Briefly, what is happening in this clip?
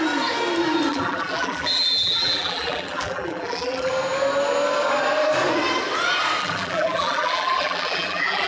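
Spectators' voices filling a gym.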